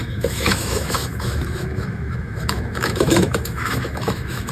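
Paper banknotes and a vinyl cash-envelope binder pocket being handled: soft rustling with a few light clicks and taps, the sharpest a little past three seconds in.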